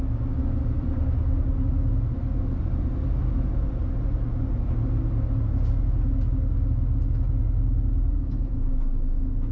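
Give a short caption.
City bus running, heard from inside the cabin.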